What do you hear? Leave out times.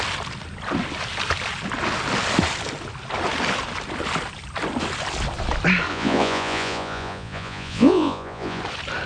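Shallow water splashing and sloshing as someone wades through a tidal creek carrying a cast net, in a run of irregular surges.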